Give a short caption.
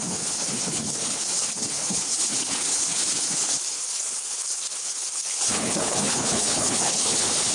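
Heavy rain pouring with repeated low rumbles of thunder.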